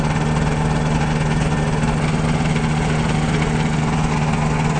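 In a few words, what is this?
gyroplane engine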